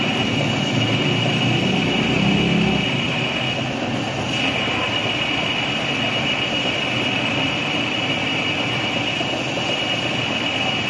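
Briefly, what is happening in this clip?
Metal lathe running steadily as a carbide insert cuts a spinning steel part, the motor and cut making a constant drone with a steady high-pitched whine.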